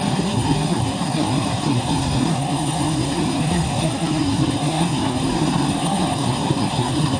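Steady drone of aircraft turbine noise with a thin, high, unchanging whine above it, as from a turboprop transport aircraft's engines or auxiliary power unit running on the apron.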